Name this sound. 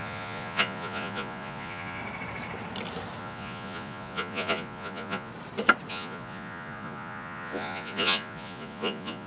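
ratchet wrench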